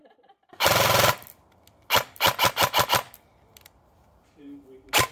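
Airsoft electric gun firing. There is a rapid half-second full-auto burst about a second in, then a string of about seven quick shots, and a single shot near the end.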